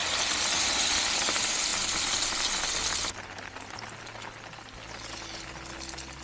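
Eggs poured into hot oil in a camping pot, sizzling loudly, then cutting off suddenly about three seconds in. After that there is a quieter sizzle with light scraping as the egg mixture is stirred in the pot.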